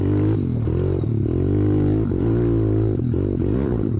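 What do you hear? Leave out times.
Pit bike's single-cylinder four-stroke engine being ridden over a rough trail. The revs rise and fall constantly as the throttle is blipped, with the rattle and knocks of the bike jolting over roots and rocks.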